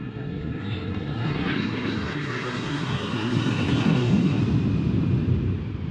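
Jet aircraft flyby: a rushing engine noise that swells to its loudest about three and a half to four and a half seconds in and then eases off, with a high whine that slides down in pitch as it passes.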